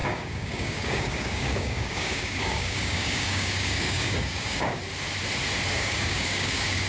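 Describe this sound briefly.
Steady, loud mechanical noise with a hiss from a crane-mounted hydraulic brush-cleaning machine working inside an open coal gondola wagon. Its brush rollers sweep the walls while the crane's hydraulics run. The noise dips briefly a few times.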